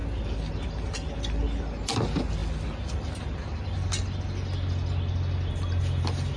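Scattered sharp knocks of a metal snake hook striking loose bricks and stones while a cobra is pulled out of the rubble, the loudest a single hard knock about two seconds in. A low steady hum runs underneath.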